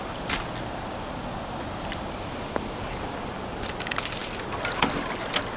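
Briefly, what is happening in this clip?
Steady rush of a partly frozen creek's running water.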